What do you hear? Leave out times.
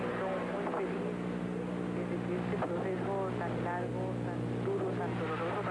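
A woman speaking over a telephone line, her voice thin and hard to make out, with a steady hum running under it.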